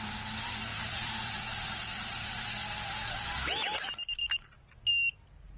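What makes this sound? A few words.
drone motors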